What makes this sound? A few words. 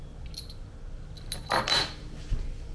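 wastegate parts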